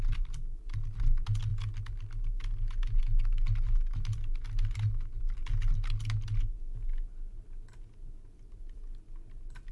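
Computer keyboard typing: a run of quick keystrokes for about seven seconds, thinning to a few scattered key clicks near the end.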